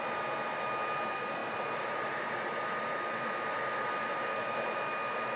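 Cecotec Conga Rockstar 10000 Nebula cordless stick vacuum running steadily on power level 2: a steady rush of air with a high motor whine held at one pitch.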